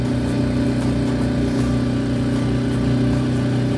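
Small outboard motor driving a skiff along at a steady speed: a constant, even engine hum with the hiss of water rushing past the hull.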